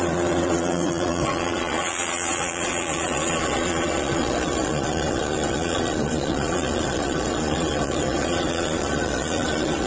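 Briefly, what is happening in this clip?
Truck-mounted borewell drilling rig running steadily under load.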